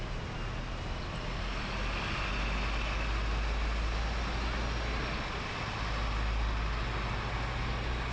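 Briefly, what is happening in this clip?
Busy city street ambience: a steady low rumble of road traffic, with passers-by talking in the background.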